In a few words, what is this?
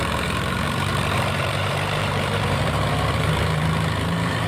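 tractor engine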